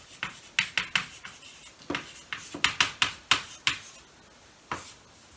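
Chalk writing on a chalkboard: an irregular run of short taps and scrapes as letters are written, bunched in quick clusters, with a brief lull about four seconds in.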